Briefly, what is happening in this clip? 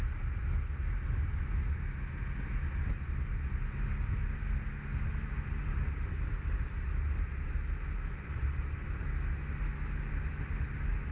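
Motorcycle riding at speed: the engine running steadily under a constant rush of wind over the microphone.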